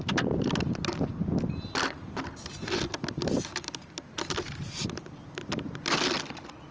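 Handling noise picked up by a phone strapped to a HobbyZone Super Cub model plane: irregular clicks, knocks and rattles as the plane is held and lowered to the ground, with a louder clatter about six seconds in. A faint steady hum comes in near the end.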